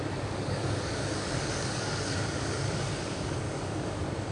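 Steady road noise inside a car cruising at highway speed on wet pavement: tyre hiss on the wet road over a low rumble.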